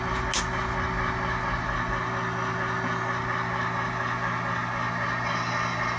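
A model railroad turnout being thrown, heard as one sharp click about two-thirds of half a second in, over a steady hum with several fixed tones.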